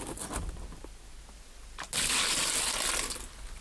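A bucket of water poured out into a stone trough, a splashing rush about a second long starting about halfway in, after a few light knocks.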